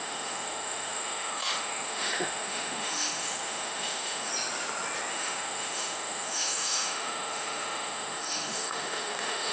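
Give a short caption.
Steady high-pitched buzz of insects, with a few short sharp sounds scattered through.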